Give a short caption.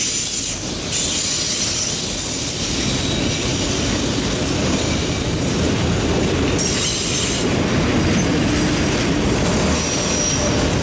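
Freight train's autorack cars rolling steadily past at close range: continuous rumble and clatter of steel wheels on rail.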